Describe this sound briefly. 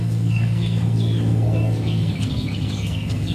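Songbirds chirping in short falling notes over a steady low hum.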